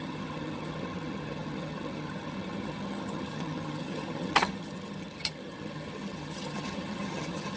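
Steady mechanical hum in the background, with one sharp clink with a short ring about four and a half seconds in and a smaller click a second later, as the hard parts of a pump mechanical seal, the metal seal head and its seat ring, are handled.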